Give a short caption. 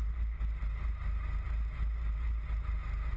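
A car engine idling steadily, heard as a loud, even, deep rumble.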